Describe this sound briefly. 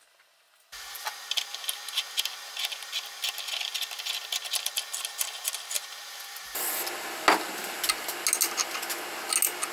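Irregular metal clinks and taps from hand tools and parts on the cast-iron swivel base of a Reed 208 vise.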